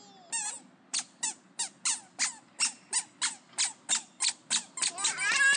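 A toddler's squeaky shoes chirping with each step, short high squeaks about three a second as she walks. Near the end comes a longer, louder squeal that rises at its start.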